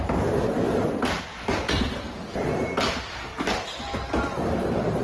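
Skateboard wheels rolling on a wooden mini ramp, broken by about six sharp clacks and slaps as the board is popped, flipped and landed.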